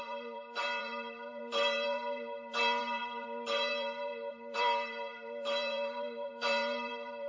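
A single church bell tolling at an even pace of about one strike a second, each strike ringing on into the next over a steady low hum.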